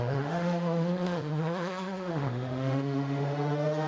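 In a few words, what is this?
rally car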